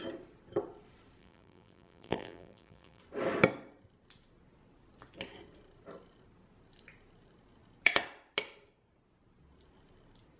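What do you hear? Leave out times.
Kitchen dishes and cutlery clinking in a series of sharp, separate knocks.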